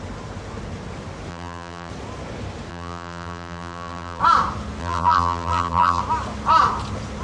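A crow cawing five times in quick succession, starting about four seconds in, over a faint steady outdoor background.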